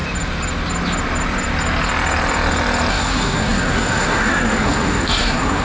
鹽埕區沙地里, Kaohsiung City - At the intersection
At the intersection, Traffic Sound, Birds singing
Kaohsiung City, Taiwan, 14 May 2014